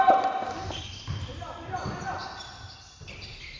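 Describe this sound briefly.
Basketball game in an echoing gymnasium: the ball bouncing on the hardwood floor amid players' indistinct shouting.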